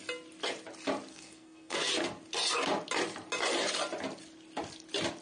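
A metal spatula scraping and knocking against a coated pan as raw mutton pieces are stirred into an onion-tomato masala, in irregular strokes.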